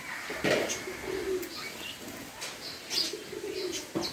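Pet rose-ringed parakeets at their bath: short high chirps over a low, wavering cooing, with two brief sharp noises, one under a second in and one near the end.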